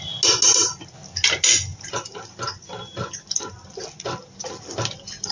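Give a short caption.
Spatula stirring thick spinach and lentil dal in a nonstick kadai.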